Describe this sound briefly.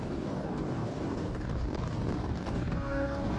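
Honda Hornet 600's inline-four engine at race pace, its revs rising and falling through the gears and corners.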